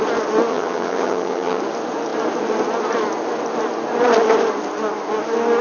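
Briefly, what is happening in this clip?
Honeybee colony buzzing at its nest entrance in a stone wall: many wingbeats blend into a steady, wavering drone, swelling briefly several times as single bees fly close.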